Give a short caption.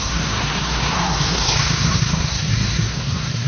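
Steady low engine-like hum running throughout, with a constant high hiss above it.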